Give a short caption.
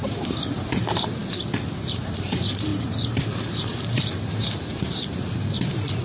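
Light crackling and rustling of a cast net and dry grass being handled, a scatter of short clicks throughout.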